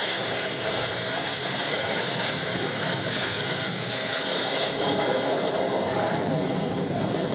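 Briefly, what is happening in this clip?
Boat under way: its engine running steadily beneath a loud rush of wind and water, with wind buffeting the microphone unevenly in the later part.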